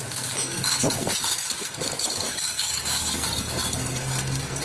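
Steady low machine hum with a few metal clanks and knocks, the loudest about a second in, as a truck axle housing hanging from a chain hoist is shifted by hand. The hum grows stronger near the end.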